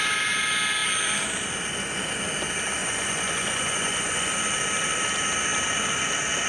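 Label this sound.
model train sound decoder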